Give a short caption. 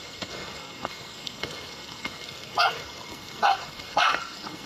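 A dog barking.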